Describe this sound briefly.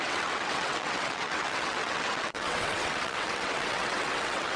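Heavy rain falling, a loud, even hiss.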